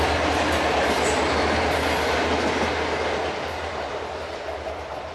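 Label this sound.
train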